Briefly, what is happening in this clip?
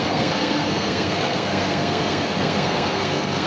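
Steady mechanical noise of an 18-ton fully hydraulic open-die forging hammer and its oil-hydraulic drive running, with a faint steady hum and no distinct hammer blows.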